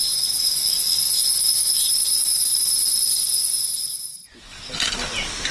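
Night-time insect chorus: a dense, steady high-pitched trill with a thin steady whistle-like tone beneath it. It fades and cuts off abruptly about four and a half seconds in, leaving a few faint clicks.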